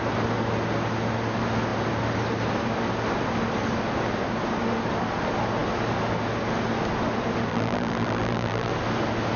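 Steady rumble and hiss of NYC Subway trains at an elevated station, with a low steady hum running under it.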